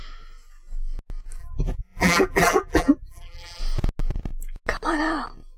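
A woman coughing: two sharp coughs about one and a half seconds in and a weaker third just after, then a breath and a brief throat sound near the end.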